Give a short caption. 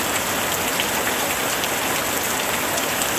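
Steady rain: an even hiss dotted with small drop ticks.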